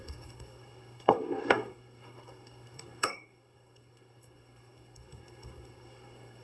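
A small bowl clattering against the cutting board, then set down with a sharp clack and a brief ring about three seconds in. Faint rubbing and patting of hands working a dry herb rub into raw pork fill the rest.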